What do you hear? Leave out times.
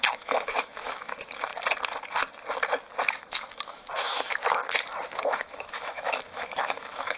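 Close-miked eating sounds of a person chewing and slurping noodles: a dense, continuous run of wet mouth clicks, smacks and crisp bites.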